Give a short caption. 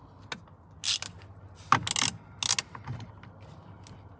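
Ratchet wrench clicking in several short bursts as the steering wheel's retaining nut is run down onto the steering column shaft.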